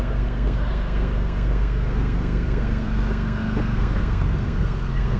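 Urban street ambience dominated by the steady low rumble of a running vehicle engine, with a few faint ticks and clatters.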